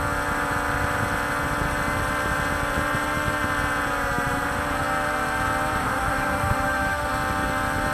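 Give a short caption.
Multirotor camera drone's electric motors and propellers whining steadily while it hovers, recorded from the drone itself, with several close pitches drifting against each other.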